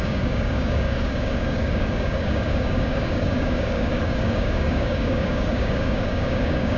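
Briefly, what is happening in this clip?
Steady low rumble and hum inside a Boeing 737-800 cockpit while engine number 2 is being started on the stand, with no clear rise in pitch.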